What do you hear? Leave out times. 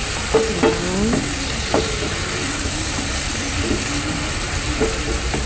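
Chunks of beef sizzling in a frying pan while a spatula stirs and turns them, with a few sharp clicks of the spatula against the pan.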